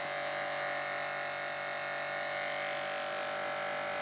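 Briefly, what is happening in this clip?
Small electric pressure washer running.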